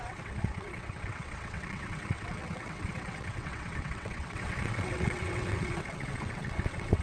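Vehicle engine and road noise heard from inside a moving car, a steady low rumble with knocks and jolts from the rough surface, heavier near the end.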